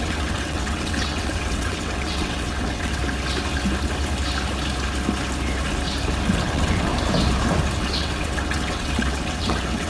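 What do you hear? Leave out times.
Steady trickle of water running into a garden koi pond.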